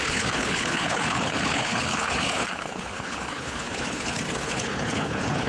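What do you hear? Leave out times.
Small piston engines of World War II liaison light planes running steadily as the planes fly past overhead, propellers turning.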